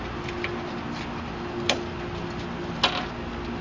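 A small metal tool scraping and clicking against the steering gearbox housing around the pitman shaft, picking dirt out of the seal bore. A few sharp clicks, the loudest about two seconds in and again about three seconds in.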